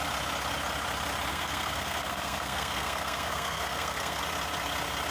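Semi-truck diesel engine idling steadily.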